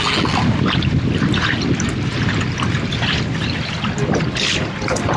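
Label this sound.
fish splashing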